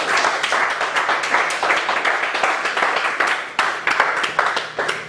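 A small group of people clapping, a dense run of hand claps that dies away just before the end.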